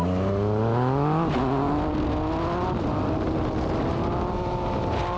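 Motorcycle engine accelerating hard: its pitch climbs for about two seconds, drops sharply at a gear change, then rises more slowly and holds steady at speed.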